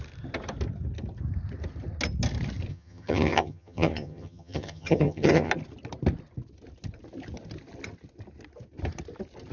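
Wind rumbling on the microphone for about three seconds, then it stops abruptly. After that, knocks and clatter in an aluminium boat as a freshly caught corvina is brought aboard and unhooked, the loudest knocks coming in two clusters around the middle.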